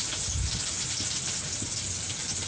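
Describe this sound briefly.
Onion frying in hot oil in a kadai.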